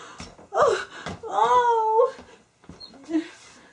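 A high-pitched voice whimpering and wailing without words, two drawn-out cries that slide up and down in pitch, followed by fainter sounds.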